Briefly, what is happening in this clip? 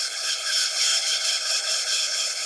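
Black-and-yellow mud dauber buzzing as it works mud at its nest.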